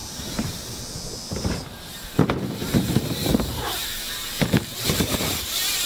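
BMX bikes riding wooden ramps and a dirt jump: tyres rolling, with a steady hiss and about eight sharp knocks and thumps of wheels striking the ramps.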